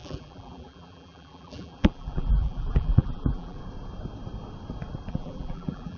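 Handling noise: a sharp click about one and a half seconds in, then irregular low knocks and bumps, over a faint steady high whine.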